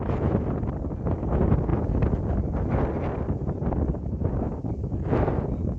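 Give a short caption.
Wind buffeting the microphone.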